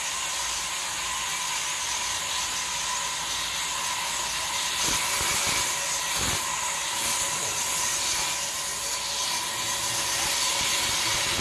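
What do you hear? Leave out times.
Belt-driven band saw running with a steady whine, its blade cutting a crooked jackfruit-wood plank; the noise grows louder and rougher several times as the wood is pushed through the blade.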